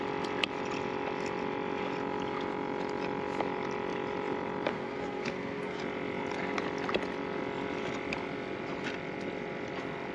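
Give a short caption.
Small battery-powered aerator pump on a live-bait bucket, humming steadily as it pumps air into the water. A few short clicks sound over it.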